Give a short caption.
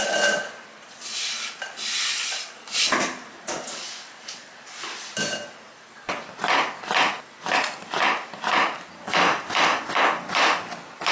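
Kitchen prep sounds.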